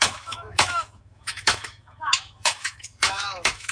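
Large knife chopping through a hamour (grouper) on a wooden log chopping block: about six sharp, irregularly spaced chops.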